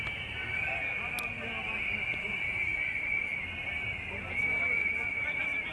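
Street protest march crowd: a dense mix of chatter and noise from many marchers, with a steady, slightly wavering high-pitched whine running through it.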